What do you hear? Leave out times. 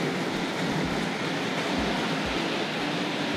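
Vintage 00-scale model trains running on the layout, a Tri-ang Princess and a Hornby Dublo Duchess of Montrose: a steady whirr and rumble of their small electric motors and wheels on the track.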